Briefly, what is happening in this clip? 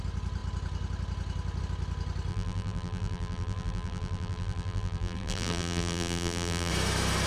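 Gasoline engine on a homebuilt bandsaw mill idling steadily.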